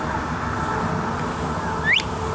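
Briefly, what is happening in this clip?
Two sharp whistles, typical of a handler's whistle commands to a working stock dog.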